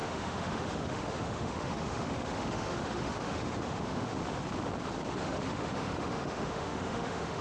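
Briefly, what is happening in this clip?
Steady wind rush over the microphone of a BMW R 1200 GS Adventure motorcycle cruising at about 80 km/h, with the bike's running and road noise mixed in beneath it.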